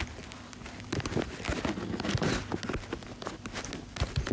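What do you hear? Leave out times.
Irregular taps and clicks of typing on an iPad's on-screen keyboard, over a faint steady low hum.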